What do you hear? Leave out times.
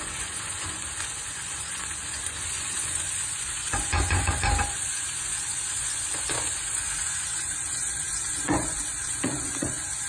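Lemon zest rasped on a metal rasp grater in short scraping strokes.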